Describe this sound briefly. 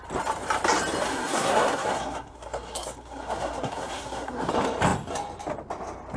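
Scrap metal being unloaded by hand: irregular clanks, clinks and rattles as metal pieces, wire racks and tubing are handled and tossed onto a scrap pile.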